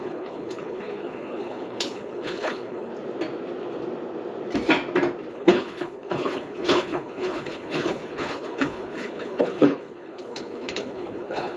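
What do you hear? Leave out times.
A steady mechanical hum, like a small motor running.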